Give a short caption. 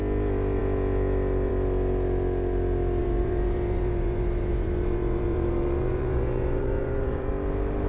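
Suzuki Gladius 400 V-twin engine heard from the saddle while riding, with wind noise on the microphone.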